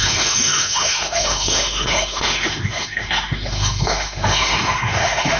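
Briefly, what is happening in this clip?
Food sizzling in a cast-iron skillet while it is stirred with a wooden spatula.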